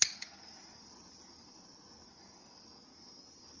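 Small handheld butane torch being lit: a sharp igniter click, a second smaller click just after, then the flame hissing steadily as it is played over wet poured acrylic paint to bring up cells.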